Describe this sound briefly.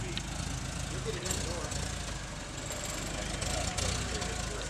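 Forklift engine running steadily with a heavy load on the forks.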